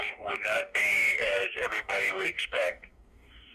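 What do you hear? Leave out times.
Speech only: a man talking in phrases with short pauses between them.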